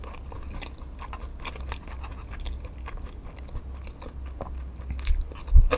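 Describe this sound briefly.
A person eating thin wheat noodles with chopsticks: about five loud slurps as strands are drawn into the mouth, with wet chewing and small clicks in between.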